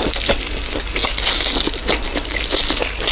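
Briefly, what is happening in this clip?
Close-miked eating: biting into fried buns and chewing, with crunchy bites and many small wet mouth clicks.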